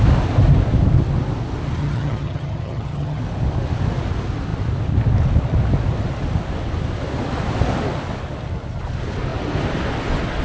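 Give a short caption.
Small waves breaking and washing up a sandy beach.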